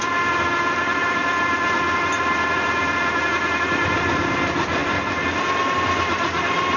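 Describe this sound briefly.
Tractor-mounted Skorpion mulcher running as it cuts into brush and saplings. The spinning rotor gives a steady, loud whine over the tractor's engine, and the pitch and loudness hold even throughout.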